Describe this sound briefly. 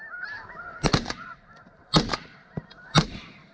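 Shotguns firing at passing snow geese.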